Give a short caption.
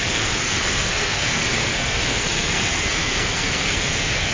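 The Rain Vortex, a tall indoor waterfall, giving a steady, even rushing hiss of falling water.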